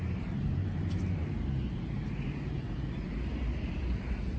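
Outdoor street noise: vehicle traffic running past with a steady low rumble.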